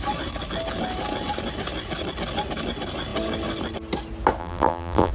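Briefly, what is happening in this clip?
Wooden pestle pounding chili in a clay mortar.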